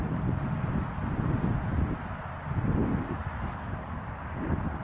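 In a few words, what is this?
wind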